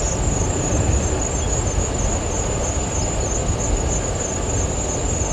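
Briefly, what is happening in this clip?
Crickets trilling in a steady, high-pitched pulsing chorus, over a low rumbling background noise.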